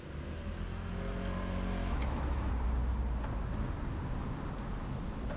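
Road traffic: a vehicle engine humming steadily, then a louder rushing noise with deep rumble from about one and a half seconds in, with a few sharp clicks.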